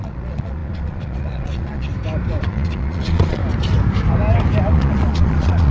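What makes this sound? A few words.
basketball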